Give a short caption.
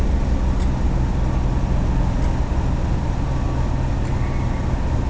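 Class 37 diesel locomotive's English Electric V12 turbocharged engine running steadily.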